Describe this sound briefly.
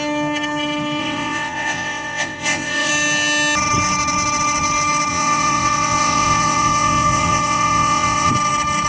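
ART1325R CNC router's spindle whining steadily as its bit carves a wooden blank turning on the rotary fourth axis, the level dipping briefly a few times.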